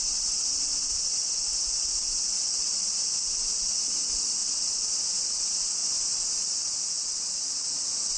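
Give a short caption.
Steady chorus of insects, a high-pitched unbroken drone.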